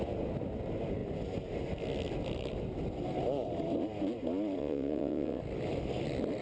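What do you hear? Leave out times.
Motocross bike engine heard close up from the bike itself, revving hard and falling back over and over as the rider accelerates, shifts and rolls off through the track; the pitch climbs and drops repeatedly.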